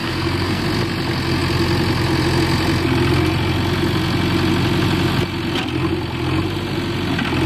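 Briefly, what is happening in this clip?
JCB 3DX backhoe loader's diesel engine running steadily, its note shifting up and down several times under the load of the hydraulics as the bucket and backhoe arm lever the machine out of the field.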